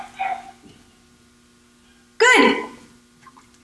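A woman's voice says the dog-training marker word "good" once, sharply and with a falling pitch, about two and a half seconds in. A faint, steady low hum sits underneath throughout.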